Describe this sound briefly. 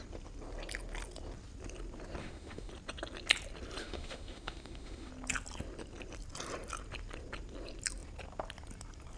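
A person chewing steamed paneer momos (dumplings) dipped in spicy chutney: soft wet chewing with many sharp mouth clicks and smacks scattered throughout.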